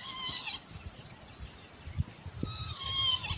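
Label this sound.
lapwing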